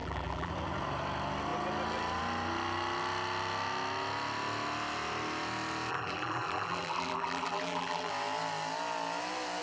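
Modified Ford pickup truck's engine running hard under load as it pulls a weight-transfer sled: the revs climb steadily for several seconds, then waver up and down in the last few seconds.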